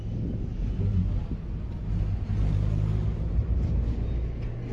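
Bus on the move heard from inside the passenger cabin: a steady low engine hum under road noise.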